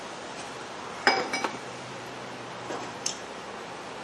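Metal tools and parts clinking as they are handled: one sharp, ringing metal clink about a second in, then a few lighter clicks and taps.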